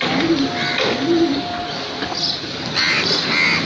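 Pigeons cooing faintly in the background, a few short low coos, with a couple of sharp clicks about half a second and just over half a second in.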